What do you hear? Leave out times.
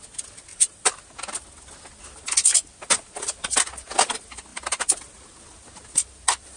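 Screwdriver undoing small screws in the plastic handle housing of a Dyson DC33 upright vacuum: scattered light clicks and taps of metal on plastic.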